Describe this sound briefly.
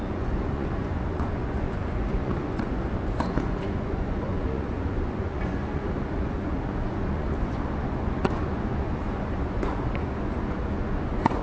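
Tennis rallies on a hard court.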